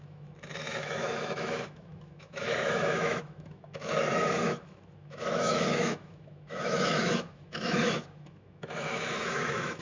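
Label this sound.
spoon scraping frost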